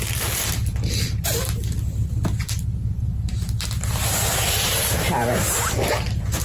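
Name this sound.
plastic packaging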